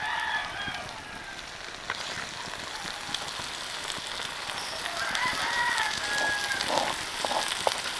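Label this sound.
rooster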